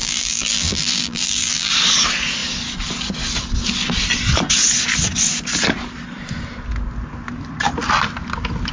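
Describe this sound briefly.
Wet sanding of a boat hull's gel coat by hand with 400-grit sandpaper on a sanding block.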